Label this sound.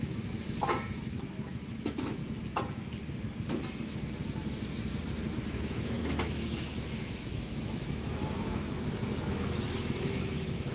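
cooking utensils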